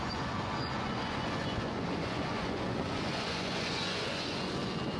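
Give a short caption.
Steady noise of dense, slow-moving city traffic: many car, van and bus engines and tyres in a jam.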